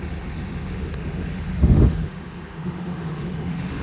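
An engine running steadily with a low, even pulse, and a brief low thud about one and a half seconds in.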